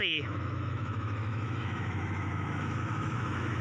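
Diesel locomotive engine running with a steady low drone at a railway station.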